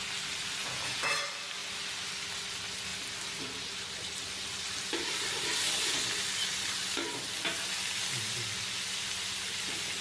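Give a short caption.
Diced chicken and shrimp sizzling in an aluminium wok, with a metal spatula scraping and clacking against the pan as the food is stir-fried.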